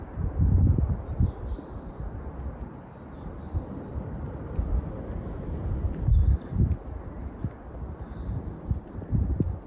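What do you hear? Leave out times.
Crickets chirring in a steady, high continuous trill, over low thumps of footsteps.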